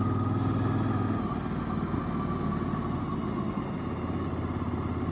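Suzuki V-Strom 1000's V-twin engine running steadily as the motorcycle is ridden at an easy pace.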